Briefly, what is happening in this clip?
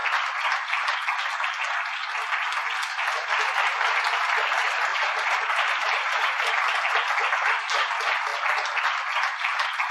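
Large audience applauding steadily after a talk, a dense, even clatter of many hands clapping.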